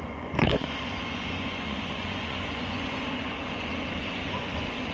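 Class 800 bi-mode Intercity Express Train running on diesel as it comes along the platform, a low steady rumble that grows a little louder. A single sharp thump about half a second in is the loudest sound.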